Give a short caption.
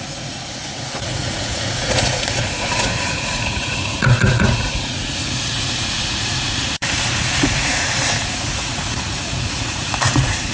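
Corn kernels boiling in water in a metal pot: a steady bubbling hiss. A few sharp clicks of a spoon knocking against the pot come through it.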